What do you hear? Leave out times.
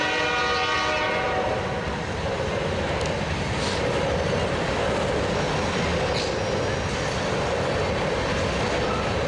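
Union Pacific freight train rolling past, a long string of open-top gondola cars giving a steady roar of wheels on rail.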